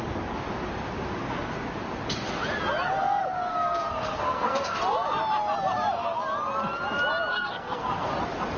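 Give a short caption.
Riders on the GX-5 Extreme Swing screaming as the gondola falls and swings.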